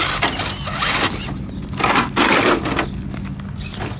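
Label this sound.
gravel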